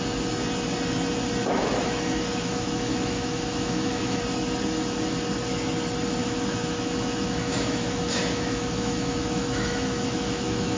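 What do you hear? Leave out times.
Steady electrical mains hum.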